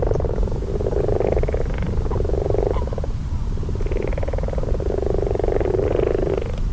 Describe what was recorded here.
common frogs and common toads in a pond ... xlr sass on tripod to zoom h5 ... time edited unattended extended recording ...